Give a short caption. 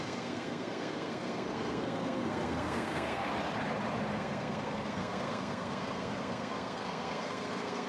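A small engine running at a steady hum.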